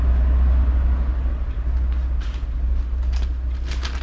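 Paper rustling as pages are handled, several short rustles in the second half, over a steady low hum.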